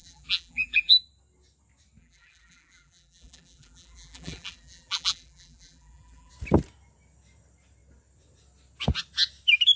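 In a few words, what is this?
bulbul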